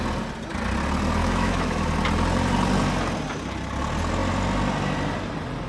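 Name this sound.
backhoe loader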